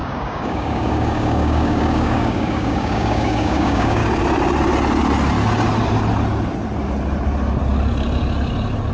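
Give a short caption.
Road vehicle engines in a street, mostly the low, steady running of old double-decker buses driving past and idling.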